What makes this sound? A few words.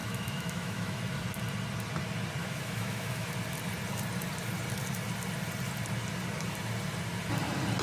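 frying pan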